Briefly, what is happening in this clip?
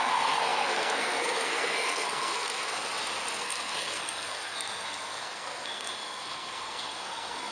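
Märklin HO-scale model train running along the track, heard from a camera riding on it: a steady rush of wheels on rails with a faint whine.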